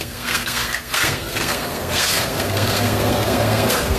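Cardboard box of dry spaghetti being handled and opened: rustling cardboard with the sticks rattling inside, and a few sharp knocks in the first second or so.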